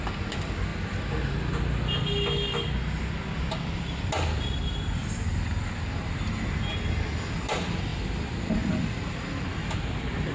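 Steady street-traffic rumble with a short car-horn toot about two seconds in and four sharp knocks spread a few seconds apart.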